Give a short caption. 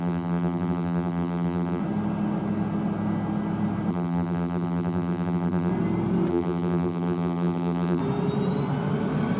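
Fokker 100's rear-mounted Rolls-Royce Tay turbofan, heard from inside the cabin.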